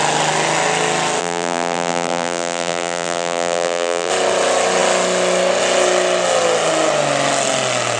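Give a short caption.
Naturally aspirated Minneapolis-Moline pulling tractor engine, open stacks, revving loud under load against the weight sled.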